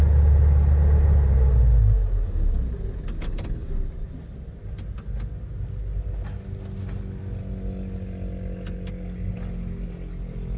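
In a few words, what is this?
excavator engine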